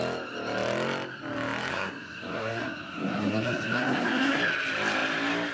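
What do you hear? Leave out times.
Car engines revving up and down hard as cars drift, with tyres skidding across snow.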